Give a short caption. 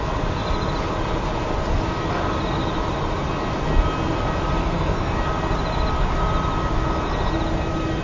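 Boeing 787-8 jet engines at take-off thrust, a steady low rumble as the airliner accelerates down the runway and lifts off.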